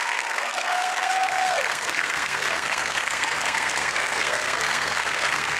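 Audience clapping and cheering, with one long whoop about half a second in.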